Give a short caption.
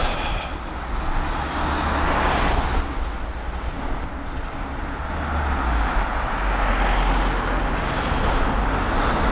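Road traffic noise of cars driving close by on a town street, heard from a moving bicycle.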